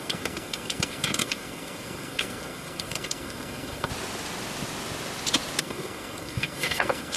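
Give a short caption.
Scattered small clicks, taps and knocks from hands handling an opened MacBook Pro laptop's aluminium body and small parts on a wooden table.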